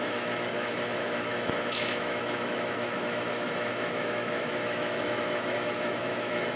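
Electric juicer motor running with a steady drone while leafy greens are pushed into its feed chute, with a brief rustle of leaves about one and a half seconds in and again near the end.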